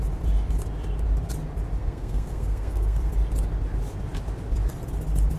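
Large tailoring scissors cutting through sequinned dress fabric: faint, irregular snips as the blades close, over a low steady hum.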